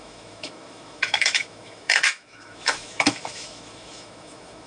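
Typing on a computer keyboard: a few short runs of key clicks between about one and three and a half seconds in.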